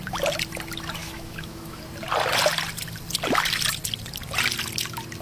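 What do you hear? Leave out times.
Lake water splashing and trickling as hands stir and scoop through it, in several separate bursts.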